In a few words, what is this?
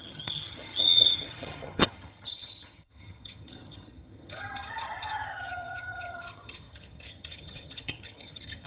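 rooster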